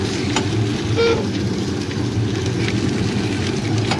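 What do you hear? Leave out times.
Sugarcane crushing machine running steadily with a low mechanical hum, with a dense crackling and snapping as cane stalks are crushed between its rollers to press out the juice.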